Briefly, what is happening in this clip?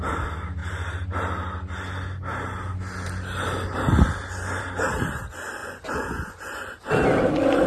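A person panting heavily in regular breaths while moving quickly through undergrowth, over a low steady hum.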